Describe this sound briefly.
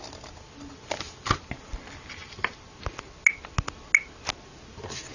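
A pen writing on paper in short scratchy strokes, with scattered sharp clicks and taps from handling the paper and the pen.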